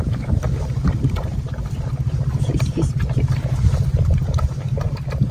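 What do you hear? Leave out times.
A litter of puppies lapping and slurping milk from one shared bowl: many fast, overlapping wet laps and gulps, a noise likened to a water pump.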